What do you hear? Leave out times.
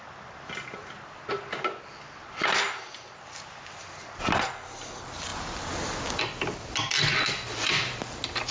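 Hand-work clatter on a Corvair flat-six's aluminium crankcase.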